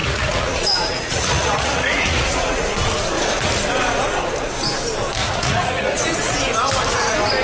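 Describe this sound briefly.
Basketballs bouncing on a hardwood gym floor during warm-ups, an irregular run of low thumps with sharp clicks among them.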